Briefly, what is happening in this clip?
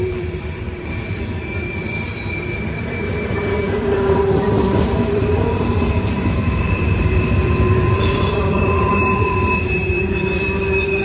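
Norfolk Southern freight train rolling past, its steel wheels squealing against the rails. Several shrill tones come and go and change pitch over the steady rumble of the cars.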